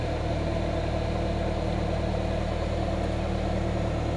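Light single-engine propeller aircraft's piston engine running steadily, heard from inside the cockpit.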